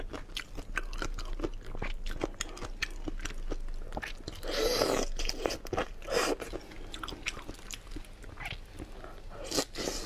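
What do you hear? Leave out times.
Close-miked biting and chewing of crunchy seafood: a dense, unbroken run of crackling crunches, with several louder bites scattered through.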